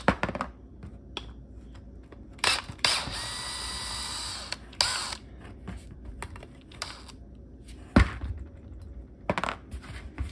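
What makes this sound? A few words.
cordless driver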